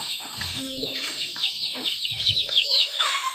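A flock of chickens calling together: a dense, overlapping run of short, high, falling peeps, with a few lower clucks underneath.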